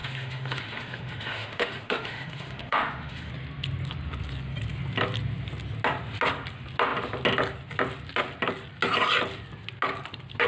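Steel spatula scraping and stirring a wet besan halwa mixture around a steel kadhai, just after water has been poured onto the roasted gram flour. The strokes come sharper and more often from about halfway through, over a low steady hum.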